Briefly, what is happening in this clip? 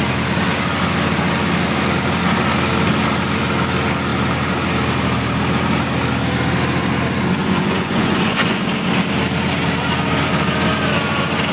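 Sonalika DI-50 RX tractor's diesel engine running steadily as the tractor drives across a field, heard close up from the driver's seat.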